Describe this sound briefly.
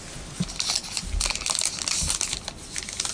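Foil wrapper of a 2020-21 Panini Chronicles basketball card pack being torn open and crinkled.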